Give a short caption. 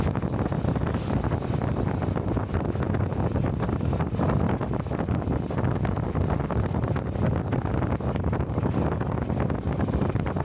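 Honda Cub 125's single-cylinder four-stroke engine running as the motorcycle rides along, under steady wind buffeting on the helmet-mounted microphone.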